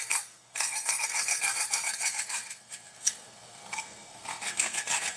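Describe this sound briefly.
A whole nutmeg grated on a metal box grater: quick, even scraping strokes in several runs, broken by short pauses.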